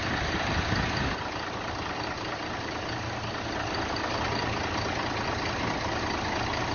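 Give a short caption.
Mercedes-Benz SK 2024 AK tipper truck's diesel engine idling steadily.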